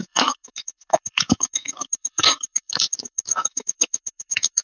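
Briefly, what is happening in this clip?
Close-miked chewing and mouth sounds of a man eating luchi (puffed fried bread) and curry with his hands. There are irregular soft clicks and crackles as the bread is torn and the fingers touch the plate and bowls.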